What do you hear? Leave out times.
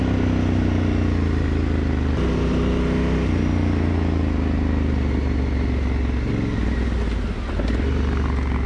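Adventure motorcycle engine running under way on a gravel road, its pitch rising and falling repeatedly with throttle and gear changes, over steady road and wind noise.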